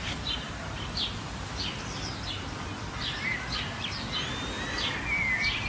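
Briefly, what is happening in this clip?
Outdoor ambience of several birds chirping and singing.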